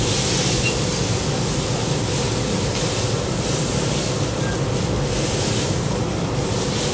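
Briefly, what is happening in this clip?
Beef steak sizzling on a hot teppanyaki steel griddle.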